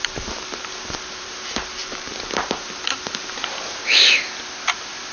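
Kitten playing on a fabric sofa: scattered light taps and scratches of paws and claws on upholstery, with one short breathy rustle or sniff about two thirds of the way through.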